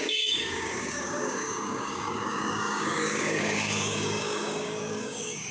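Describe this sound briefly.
Street traffic.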